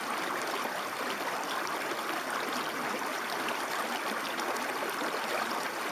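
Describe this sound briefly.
Small woodland stream pouring over a low rock ledge in a shallow cascade: a steady rush of splashing water with little deep rumble, unchanging throughout.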